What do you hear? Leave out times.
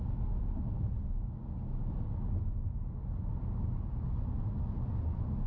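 A car on the road.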